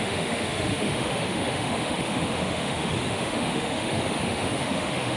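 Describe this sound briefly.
Water of a small stream flowing, a steady even rush with no other events.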